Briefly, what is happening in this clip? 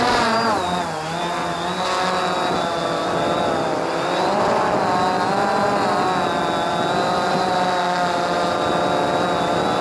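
Quanum Nova quadcopter's brushless motors and propellers whining as they spin up and fly, heard through the craft's onboard camera.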